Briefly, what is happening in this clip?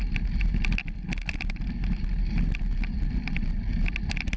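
Bicycle rolling along a rough dirt forest path: a steady low rumble with constant small knocks and rattles over the bumps.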